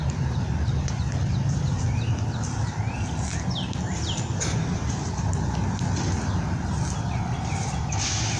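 Footsteps of a person walking on pavement over a steady low rumble, with a few faint bird chirps about three to five seconds in.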